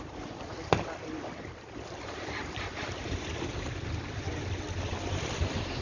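Sea waves washing against a rocky shore, with wind buffeting the microphone in a low rumble. One sharp click about a second in.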